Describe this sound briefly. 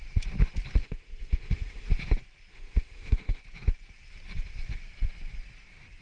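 Mountain bike descending rough rocky trail: irregular thuds and rattles as the wheels and suspension hit rocks and roots, tyres crunching on dry dirt, with a steady high buzz throughout.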